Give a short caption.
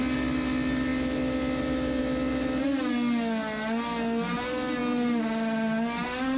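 Race car engine heard from inside the cabin through the onboard camera, running hard with its revs climbing in the first part.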